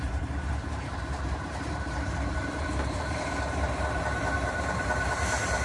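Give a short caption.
Miniature railway train running slowly: a steady low rumble from the small diesel locomotive and the carriage on the rails.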